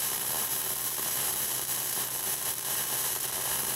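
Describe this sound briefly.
Wire-feed welder arc running steadily as a weld bead is laid joining the eye back onto a hydraulic cylinder rod.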